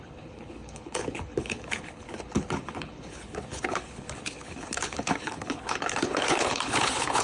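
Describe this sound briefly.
A cardboard box being opened and unpacked by hand: scattered taps, knocks and scrapes of cardboard and of parts set down on a table.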